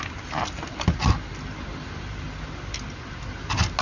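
A few light clicks and taps from a diecast model car being handled in its moulded plastic tray, the loudest about a second in and a quick run of clicks near the end.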